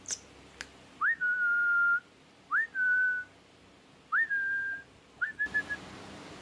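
A person whistling four times. Each whistle slides up quickly, then holds on one note, the last one short and broken. A few sharp clicks come first, and a steady hiss takes over near the end.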